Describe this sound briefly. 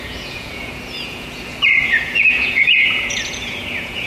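Small birds chirping in repeated bursts of quick, high chirps.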